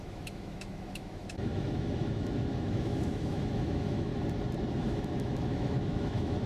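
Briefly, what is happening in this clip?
Car interior sound.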